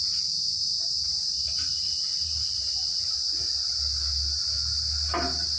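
Steady, high-pitched chirring of insects, unbroken throughout, over a low steady hum. A single sharp knock comes about five seconds in.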